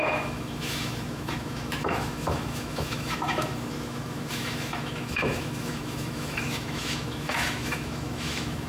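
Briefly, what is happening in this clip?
Wooden rolling pin rolling out chapati dough on a wooden chopping board, giving a few scattered knocks.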